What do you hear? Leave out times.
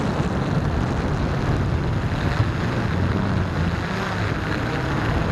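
Steady drone of a radio-controlled model airplane's motor and propeller, heard from a camera mounted on the plane, with small shifts in pitch. Wind rushes over the microphone throughout.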